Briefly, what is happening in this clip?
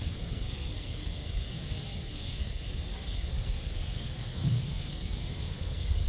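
Steady summer-night insect chorus with crickets among them, a high continuous trilling.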